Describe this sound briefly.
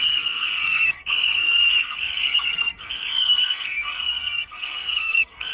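Several young falcons screaming harsh, insistent food-begging calls as prey arrives at the nest, a sign of hunger and competition between the chicks.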